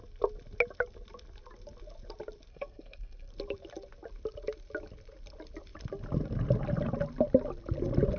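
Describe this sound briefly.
Underwater sound inside a camera housing: scattered faint clicks and crackles over a low hiss.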